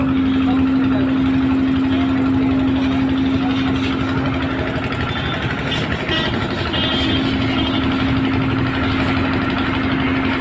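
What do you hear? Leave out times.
A motor running with a constant, steady hum over a background of machine noise.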